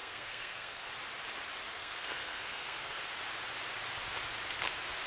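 Steady high-pitched chirring of insects, with a few faint short ticks scattered through it.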